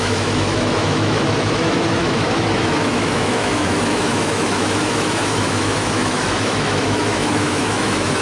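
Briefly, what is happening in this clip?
A field of quarter midget race cars running laps together, their small single-cylinder engines making a loud, steady drone inside a large arena hall.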